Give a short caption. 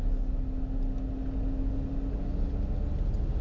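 Engine and road rumble heard from inside a Ford's cabin while driving, with the engine's hum rising in pitch a couple of times as the car speeds up. A few short clicks and rattles sound over it.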